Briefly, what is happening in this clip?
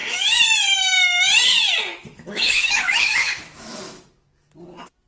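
Cat caterwauling while mating: four long, wavering yowls that rise and fall in pitch.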